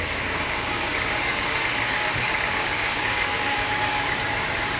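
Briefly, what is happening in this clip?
Band sawmill running, its blade cutting lengthwise through a teak log: a steady mechanical noise with a faint steady whine.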